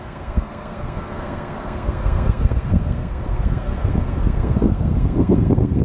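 Wind buffeting the microphone in uneven gusts over a faint steady machinery hum from the ship. The gusts grow stronger near the end.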